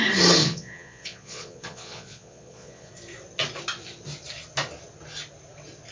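Eating by hand: faint scattered clicks and taps of fingers working food on a plastic plate, with small chewing and mouth sounds. It opens with a brief vocal sound that falls in pitch.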